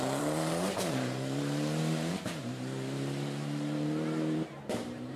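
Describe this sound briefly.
Rally car engine revving hard, its pitch repeatedly climbing and dropping as the driver works the throttle and gears.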